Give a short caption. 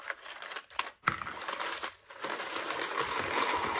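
A crumpled foil bag crinkling as small stones are tipped from it into a stretched sock, the stones clicking and rattling against each other.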